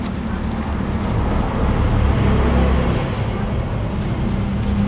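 Steady background road-traffic noise, a low rumble with a hiss over it, swelling slightly in the middle.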